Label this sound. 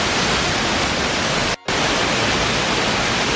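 waterfall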